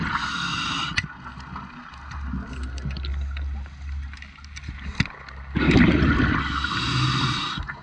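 Scuba diver breathing through a regulator underwater: two loud stretches of hissing and bubbling gurgle, one at the start lasting about a second and one about five and a half seconds in lasting about two seconds, with a few sharp clicks between.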